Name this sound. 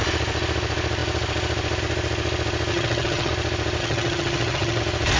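motorcycle exhaust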